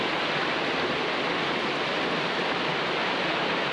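Creek water spilling over a small waterfall drop in a narrow rock slot, a loud, steady rush.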